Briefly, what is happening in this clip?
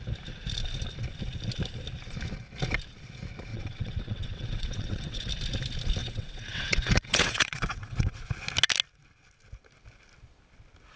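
Mountain bike running fast down a dirt trail: steady wind noise on the microphone with tyres and bike clattering over the ground.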